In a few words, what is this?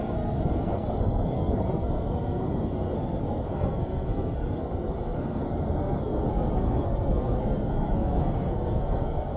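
wind and surf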